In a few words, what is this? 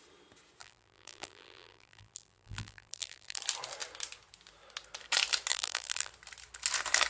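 foil wrapper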